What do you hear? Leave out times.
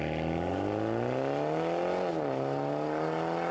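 BMW X4 30i's turbocharged 2.0-litre four-cylinder, fitted with a valvetronic performance exhaust, accelerating hard away.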